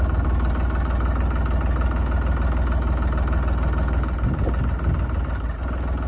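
Tractor engine idling steadily, a continuous low engine hum that eases slightly near the end.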